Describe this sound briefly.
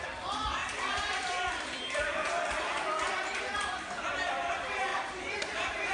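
Several voices calling out and talking over one another in a large, echoing hall, with crowd chatter behind them: spectators and corner coaches at a jiu-jitsu match.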